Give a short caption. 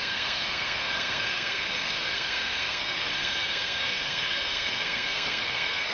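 Boeing 737 airliner's jet engines running at taxi power: a steady rush of engine noise with several high whining tones.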